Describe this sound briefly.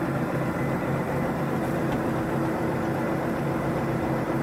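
Large John Deere articulated four-wheel-drive tractor's diesel engine idling steadily.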